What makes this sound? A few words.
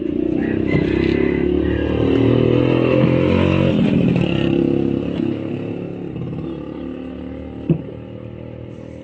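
engine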